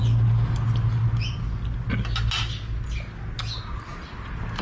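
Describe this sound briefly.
Metal spoon and fork tapping and scraping against a ceramic soup bowl in scattered light clinks.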